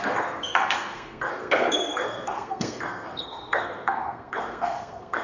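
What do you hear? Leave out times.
Plastic table tennis ball being hit back and forth and bouncing on the table.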